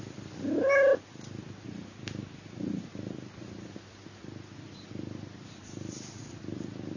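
A domestic cat gives one short, faint meow about half a second in, over faint low purring.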